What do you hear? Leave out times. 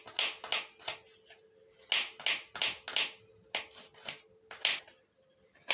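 Knife chopping garlic cloves on a cutting board.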